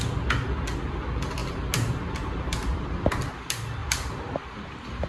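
Keys of a desk calculator being pressed: a run of sharp, irregular clicks, a few a second, stopping about four seconds in apart from a few fainter taps.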